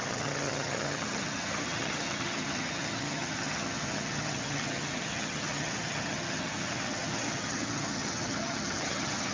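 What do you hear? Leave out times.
Vögele Super 1800-2 asphalt paver running steadily while laying asphalt: a constant diesel engine drone with a dense, even hiss of machinery over it.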